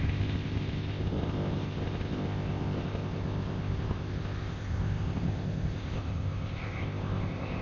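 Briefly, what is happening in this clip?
Motorbike engine running at road speed with heavy wind rush buffeting the camera microphone, a steady low rumble.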